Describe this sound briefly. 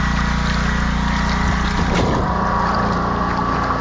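Boat engine running steadily.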